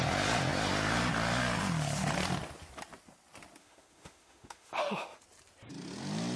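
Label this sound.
ATV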